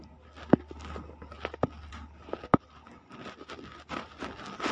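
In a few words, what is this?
cat kneading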